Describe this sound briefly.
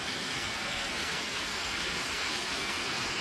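Waterfall rushing steadily.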